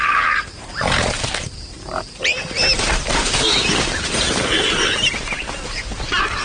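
Warthogs squealing in several short, high calls, with scattered thumps in between: the alarm of the herd as a leopard charges.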